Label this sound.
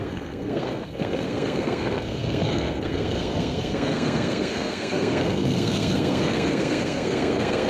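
wind noise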